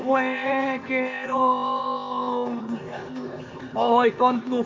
Subida Ecuador, Valparaiso, Chile - Singing during a funeral, during wake of Jorge Montiel (Valparaiso, Chile)
During the wake of the death Jorge Montiel, Manuel Sánchez Payador sing to his memory, improvising in "décimas".
Voices of the people around in background.
Recorded in Valparaiso, Chile, during a residency at Festival Tsonami 2015.
Recorded by a MS Setup Schoeps CCM41+CCM8
In a Cinela Leonard Windscreen
Sound Devices 302 Mixer and Zoom H1 Recorder
Sound Reference: 151121ZOOM0015